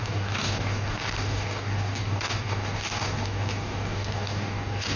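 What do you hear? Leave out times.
Plastic mailer bag being slit with a utility knife and pulled apart by hand.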